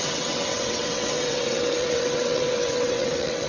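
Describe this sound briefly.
Biodegradable blown-film extrusion line running: a steady machine drone with a constant hum over an even hiss.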